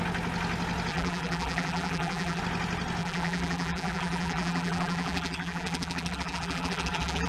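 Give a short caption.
1964 Deutz D15's single-cylinder air-cooled diesel engine running steadily under load, pulling a plough through soil. The sound changes abruptly a few times.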